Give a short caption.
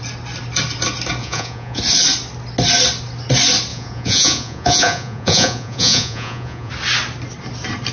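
Metal blade of a floor scraper scraping old, flaky kiln wash off a kiln shelf in short, uneven strokes, with loosened chips of wash and glaze clinking and rattling.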